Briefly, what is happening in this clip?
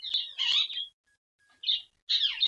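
Indian ringneck parakeets giving rapid high-pitched chirping chatter during mating.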